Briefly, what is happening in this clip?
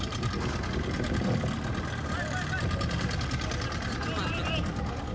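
Boat engine running steadily with a low, even drone, with faint voices calling out a few times.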